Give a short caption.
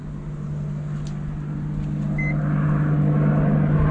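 A motor vehicle going past.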